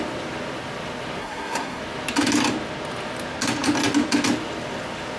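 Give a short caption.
Mechanical clicking and clunking from the front-panel buttons and tape mechanism of a Pioneer CT-07D dual cassette deck, in three short bursts.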